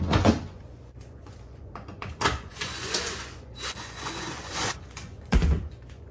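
Clunks of the oven door being handled as it is lifted off its hinges, then a cordless drill-driver whirring for about two and a half seconds as it backs out a screw from the oven frame, followed by a loud knock near the end.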